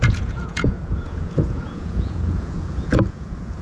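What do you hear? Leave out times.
Cat eating wet food from a metal plate close up: irregular clicks and knocks of its mouth against the dish.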